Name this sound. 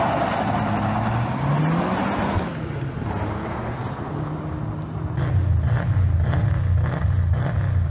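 rally car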